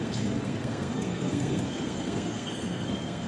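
Steady background noise of a large hall with indistinct low chatter, and a faint click about half a second in.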